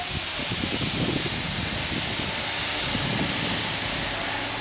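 Steady hiss of abrasive grit blasting on a boat hull, with a low, uneven rumble underneath.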